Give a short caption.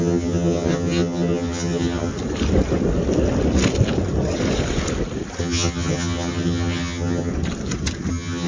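Wind buffeting the microphone.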